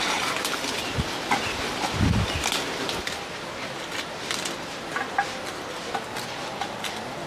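Scattered crisp snaps and rustles of romaine lettuce leaves being broken off the head by hand, with a low thud about two seconds in. Right at the end a cow starts to moo.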